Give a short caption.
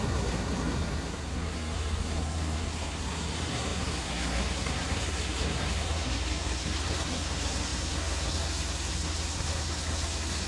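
Steady farm machinery noise as a tractor with a grain cart and a Case IH combine work beside the grain truck.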